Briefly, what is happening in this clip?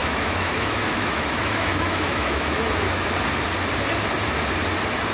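Steady rain falling, an even, unbroken hiss of water.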